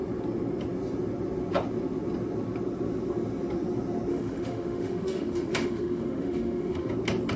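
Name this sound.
hammer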